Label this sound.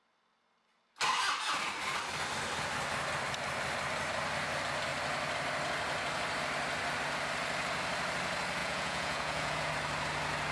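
motorcycle engine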